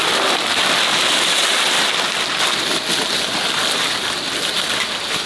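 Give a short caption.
Woven plastic tarpaulin rustling and crinkling as it is pulled and tucked by hand.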